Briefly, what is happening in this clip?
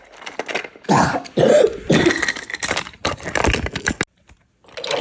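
A voice making coughs, throat-clearing and mumbled noises.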